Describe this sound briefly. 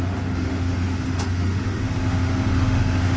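Komatsu D51PX bulldozer's diesel engine running steadily, with a few sharp clanks.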